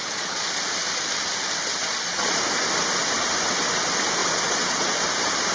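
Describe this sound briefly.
Rushing water of a small stream cascading over rocks, a steady, even rush.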